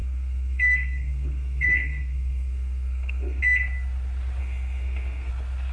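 Three short, high beeps from a microwave oven's keypad as its buttons are pressed to set a two-minute cook time, the first two about a second apart and the third about two seconds later, over a low steady hum.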